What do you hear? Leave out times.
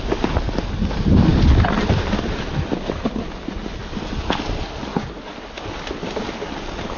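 A mountain bike moving over rough, overgrown ground.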